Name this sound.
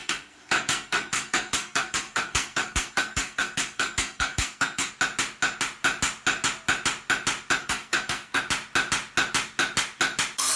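hammer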